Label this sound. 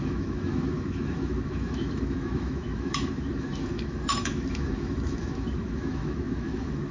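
tongs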